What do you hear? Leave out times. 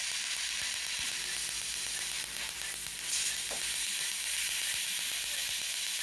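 Fotona LightWalker Er:YAG dental laser firing at a tooth: a rapid, even train of sharp pops over the hiss of its water-and-air spray, ablating decay from the cavity.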